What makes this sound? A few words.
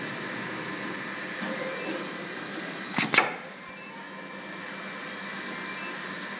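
pneumatic machine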